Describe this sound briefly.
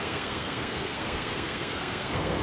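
Rushing water of a rocky hill stream cascading over boulders toward a waterfall, a steady, dense splashing rush.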